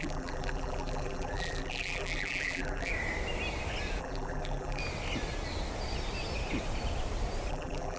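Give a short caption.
Steady low rumbling noise on the outdoor nest-camera microphone, with small birds in the surrounding forest chirping and whistling in two spells.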